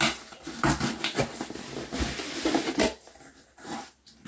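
Cardboard shipping box being cut open with a small blade and handled: faint scraping of the blade along the tape and cardboard, with a few sharp knocks of the box and tool against the table.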